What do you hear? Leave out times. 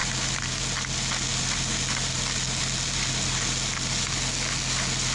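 Vegetables sizzling in a pan, a steady hiss with scattered small crackles and pops.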